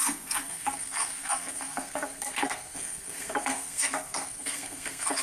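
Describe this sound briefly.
A metal spoon stirring and scraping a thick green garlic and chilli paste in a small steel pan as it cooks in butter.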